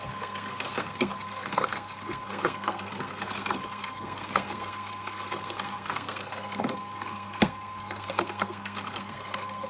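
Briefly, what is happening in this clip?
Electric juicer running: a steady motor hum under constant crunching and crackling as vegetables are crushed and pressed through it.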